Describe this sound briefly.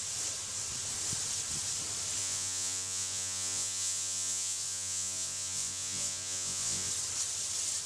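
Steam locomotive Southern Pacific 4449 hissing steadily while standing.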